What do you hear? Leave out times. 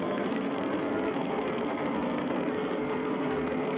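Heavy vehicle engine running steadily at an even speed.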